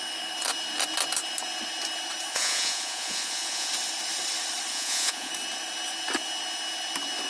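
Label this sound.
welding arc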